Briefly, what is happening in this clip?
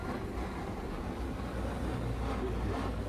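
Handheld butane kitchen torch running with a steady rushing flame, caramelizing the sugar on top of a crème brûlée.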